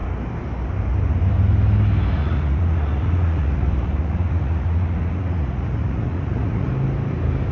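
Low drone of a motor vehicle's engine, swelling about half a second in and then slowly fading.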